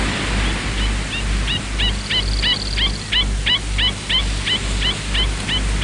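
An animal's repeated chirping call, about three short chirps a second, growing louder toward the middle and fading out near the end, over a faint low pulsing hum.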